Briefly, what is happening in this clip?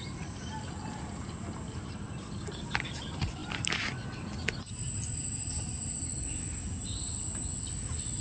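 Mangrove forest ambience: scattered bird chirps over a steady high-pitched insect buzz.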